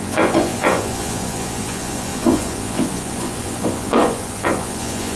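Halved burger buns set down cut side first on an oiled non-stick tava, giving a scatter of soft taps and knocks over a faint sizzle of hot oil as the insides start to toast.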